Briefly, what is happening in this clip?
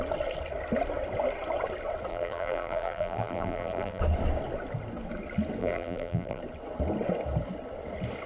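Water sloshing and gurgling, heard muffled from underwater, with frequent dull low knocks.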